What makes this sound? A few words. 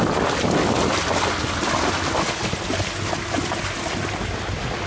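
boat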